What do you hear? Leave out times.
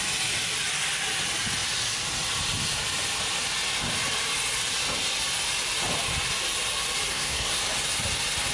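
Steam tank locomotive hissing steadily as steam escapes.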